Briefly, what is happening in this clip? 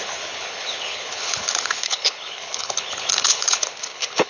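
A dog working its nose and mouth into the rotten end of a driftwood log.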